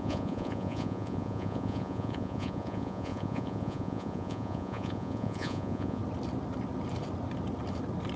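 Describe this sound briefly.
Close-up chewing of a crunchy churro: small crackling crunches throughout.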